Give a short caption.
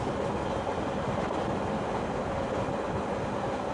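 Train running on rails, heard from inside the carriage: a steady rumble with faint clicks from the wheels.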